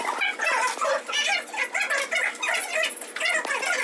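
Dry-erase marker squeaking on a whiteboard while a word is written, in many short squeaks, one per stroke.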